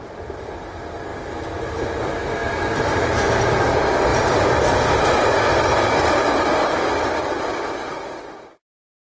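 Electric-hauled container freight train passing close by, the running noise of its loaded wagons rolling over the rails building over the first three seconds and staying loud. The sound cuts off abruptly near the end.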